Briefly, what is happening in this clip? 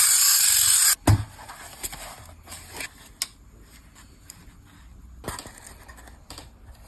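Tiny electric motor and gears of a 1:100-scale micro RC van whirring in throttle bursts.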